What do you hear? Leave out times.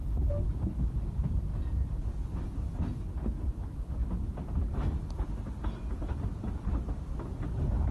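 Narrow-gauge railway carriage running along the track: a steady low rumble from the wheels and running gear, with irregular clicks and knocks throughout.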